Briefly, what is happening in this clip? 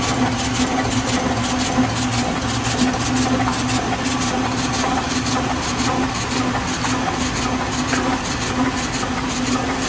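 SAGA A3 Pro sheet-fed decal cutting plotter running as its knife head cuts a holographic sticker sheet: a steady motor hum.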